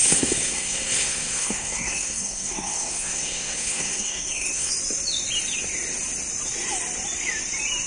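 Rural outdoor ambience: a steady high-pitched insect drone with short chirping bird calls scattered through it, and a brief knock right at the start.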